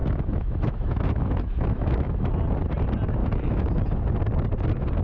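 Wind buffeting the microphone of a moving vehicle, a steady low rumble broken by irregular gusts, with road noise underneath.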